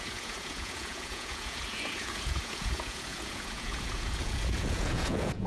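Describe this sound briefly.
Outdoor wind noise: a steady hiss with irregular low rumbles of wind buffeting the microphone.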